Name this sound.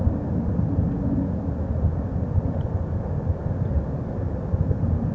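ambient rumble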